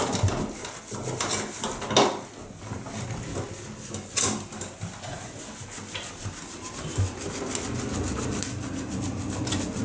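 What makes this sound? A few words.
fur rubbing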